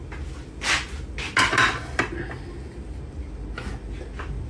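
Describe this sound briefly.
Kitchenware handling: a small ceramic plate set down and moved on a stone countertop, giving a few short knocks and clinks.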